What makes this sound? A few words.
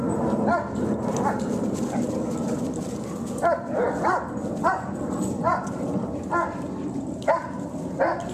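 dog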